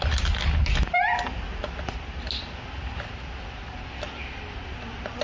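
Plastic snack bag rustled and handled, then just after a second in a brief squeaky call from a baby monkey that rises in pitch a few times. After that come faint scattered ticks and crunches as it eats crispy snack pieces.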